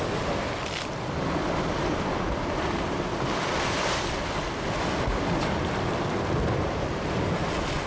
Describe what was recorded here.
Seawater impact pier, Seawater high tide time, Small pier, Zoom H2n MS+XY